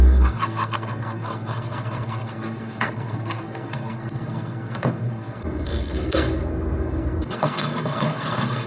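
Corrugated cardboard pieces being handled and fitted together: scraping and rubbing with a few sharp clicks, the loudest about six seconds in, over a steady low hum.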